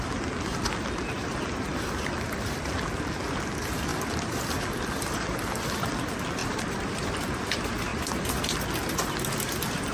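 Steady rain falling, an even hiss of drops, with a few sharp taps in the second half.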